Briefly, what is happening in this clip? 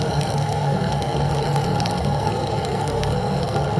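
Gas-shielded (dual shield) flux-cored wire welding arc, run at about 26.5 volts and 480 wire feed speed, crackling steadily through one continuous pass.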